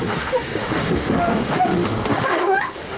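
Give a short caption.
WD 'Austerity' 0-6-0 saddle-tank steam locomotive rolling slowly past along the platform: a running rumble of the engine and wheels on the rails.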